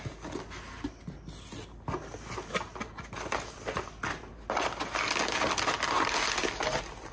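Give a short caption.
Plastic packaging crinkling and being torn open by hand, in dense bursts of rustling with scattered crackles.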